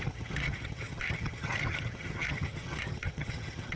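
Footsteps crunching through snow at a steady walking pace, a little under two steps a second.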